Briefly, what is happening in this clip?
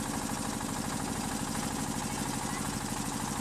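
Motorboat engine running steadily and close, a loud continuous hum with a fast even firing beat.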